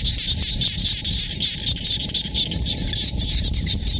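A dense chorus of many frogs calling together, a rapid pulsing trill that goes on without a break, over a steady low rumble.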